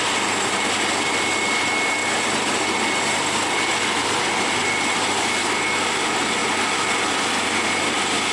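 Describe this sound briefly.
AgustaWestland AW139 helicopter's twin turboshaft engines running steadily: a constant turbine whine, with a few high steady tones over a broad rush of noise.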